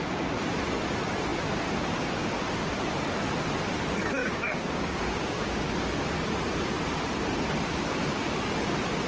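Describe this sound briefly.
Storm runoff rushing through a flash-flooded arroyo channel that is running full after rain: a steady, very loud rush of fast water.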